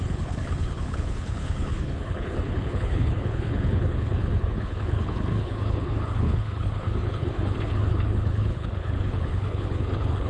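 Vehicle on the move, a steady low rumble with wind buffeting the camera microphone, with a faint steady whine coming in about halfway.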